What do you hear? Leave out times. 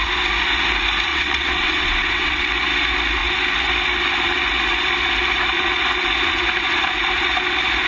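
Onboard sound of an open-wheel dirt-track race car's engine, heard loud through the car-mounted camera.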